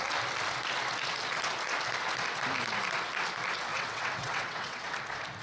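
Audience applauding, a dense clatter of many hands clapping that fades away near the end.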